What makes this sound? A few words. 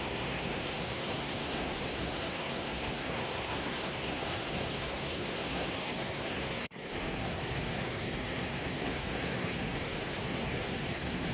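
noise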